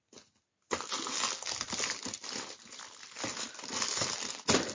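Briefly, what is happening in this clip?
Packaging crinkling and tearing as a toy is unwrapped from an Advent calendar compartment.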